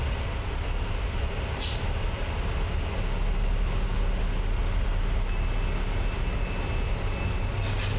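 Volvo B10TL double-decker bus under way, heard from inside: its Volvo D10A 9.6-litre six-cylinder diesel running steadily with road noise, and two short hisses, one about one and a half seconds in and one near the end.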